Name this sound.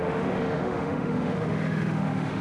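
traffic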